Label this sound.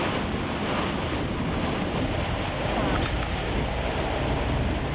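storm wind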